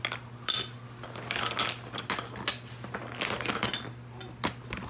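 Painted wooden toy blocks clacking and knocking against one another as they are picked up and set down: a scatter of short, sharp knocks, the loudest just under a second in.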